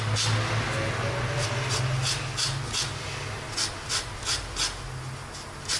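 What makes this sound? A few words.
pencil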